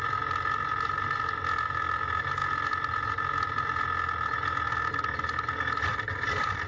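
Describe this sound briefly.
Caged dirt-track racing kart engines idling steadily while the karts sit lined up, heard from onboard one of them.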